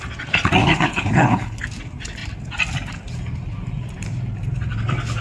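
A dog snarling and growling while scuffling with a baby monkey, loudest in a burst of snarling about half a second in, then lower and steadier.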